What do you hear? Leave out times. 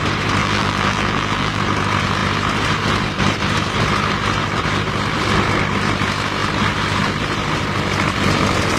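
Zetor Crystal 8011 tractor's diesel engine running steadily under load while pulling a plough, fading gradually as the tractor draws away.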